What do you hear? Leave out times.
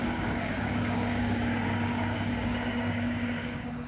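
Diesel engines of a John Deere tractor and a Claas Jaguar 870 self-propelled forage harvester running steadily under load as maize is chopped for silage and blown into a trailer. It is a steady drone with a couple of shifts in pitch along the way.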